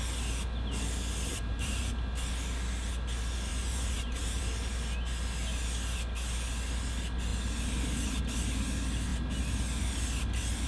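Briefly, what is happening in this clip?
Aerosol rattle can of semi-gloss black paint spraying with a steady hiss, pass after pass, with brief breaks between strokes.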